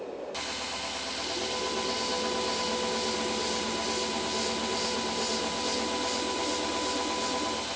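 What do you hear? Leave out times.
Belt grinder running with an axe edge held against its large contact wheel.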